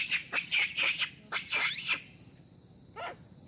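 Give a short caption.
Long-tailed macaques giving short squeals and chirping calls.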